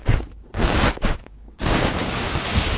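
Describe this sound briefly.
Fingertips pushing into a crunchy foam block, crackling in a run of short bursts.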